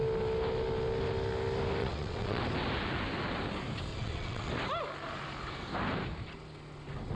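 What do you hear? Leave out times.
Small dirt bike engine running loud under way.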